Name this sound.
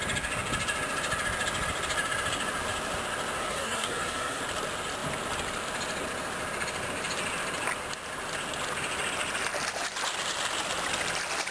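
ship engine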